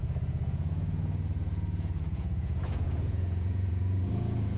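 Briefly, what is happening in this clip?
Off-road vehicle engine running at low, steady revs while crawling over rock.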